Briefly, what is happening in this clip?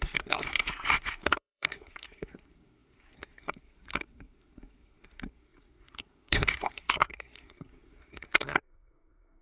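Water sloshing and gurgling around a camera at and just below the sea surface.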